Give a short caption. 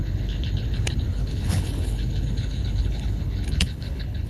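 Baitcasting reel being cast and cranked: faint rapid ticking from the reel with a few sharp clicks.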